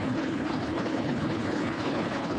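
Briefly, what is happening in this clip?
A BNSF double-stack intermodal train led by GE ES44DC diesel locomotives approaches and passes.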